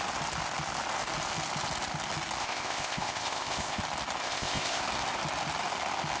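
A string of firecrackers going off in a continuous, dense crackle of pops that does not let up.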